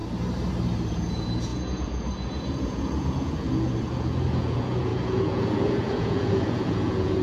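Heavy diesel engine of a tour bus running under load, growing louder as the bus comes closer; a steady higher-pitched whine joins the engine about four and a half seconds in.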